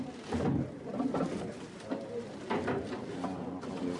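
Black plastic garbage bag rustling as hands pull it open, over low, indistinct voices.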